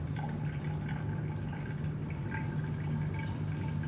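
A steady low hum of room tone with a few faint small clicks and taps.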